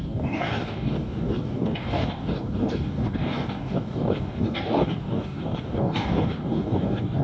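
A runner's footsteps on a wet pavement, a rhythmic beat of about two to three steps a second, with hard breathing at a high heart rate. A louder rush of noise comes near the end.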